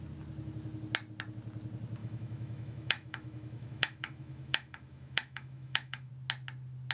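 Click-type torque wrench set at 100 inch-pounds being pulled again and again against a hex shaft glued into a wooden handle, giving a string of sharp clicks at uneven spacing, closer together in the second half. Each click is the wrench reaching its set torque. A low steady hum sits underneath.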